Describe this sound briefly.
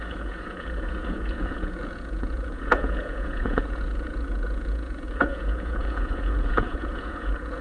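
Mountain bike rolling over a gravel track: steady tyre noise with wind buffeting the camera microphone, and scattered sharp clicks and knocks from the bike over bumps and stones.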